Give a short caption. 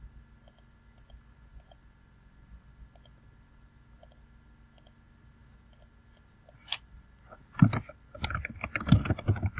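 Typing on a computer keyboard.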